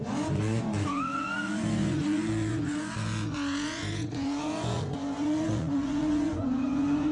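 Car engine held at high revs during a burnout, its pitch dipping and recovering about twice a second, with the spinning tyres squealing against the tarmac.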